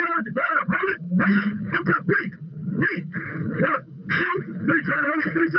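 A man's unintelligible, strained voice heard over a radio-like intercom channel, broken by short breathy hisses.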